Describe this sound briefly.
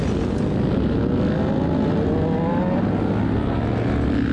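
Motorcycle engines pulling away from a stop and accelerating, a steady low drone with the pitch rising again and again as they rev up through the gears.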